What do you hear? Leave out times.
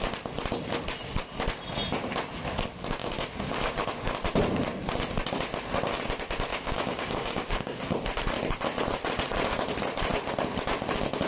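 A long string of firecrackers laid along the ground bursting in a rapid, unbroken rattle of bangs.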